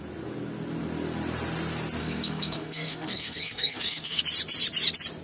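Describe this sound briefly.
Olive-backed sunbird calling and singing.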